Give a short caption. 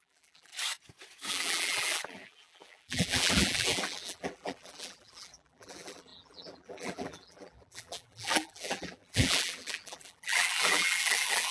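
Kress cordless power tool cutting through overgrown shrub and hedge branches in repeated short bursts, each starting and stopping abruptly, with brief pauses between cuts.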